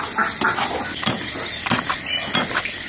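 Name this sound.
blade chopping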